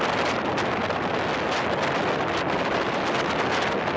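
Steady wind rushing over the microphone in the open back of a moving dump truck, with the truck's running and road noise mixed in underneath.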